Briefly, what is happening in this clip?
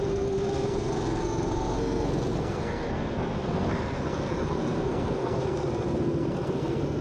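Sodi rental kart engine running hard during a race, loud and continuous, its pitch rising and falling as it speeds up and slows.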